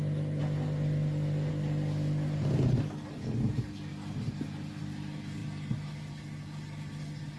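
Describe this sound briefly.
Candy front-loading washing machine's drum turning at speed with a steady motor hum.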